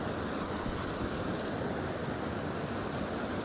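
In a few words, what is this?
spillway water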